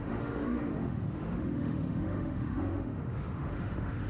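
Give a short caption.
A motocross bike's engine heard from on board while racing. The pitch rises and falls over and over as the throttle is opened and closed.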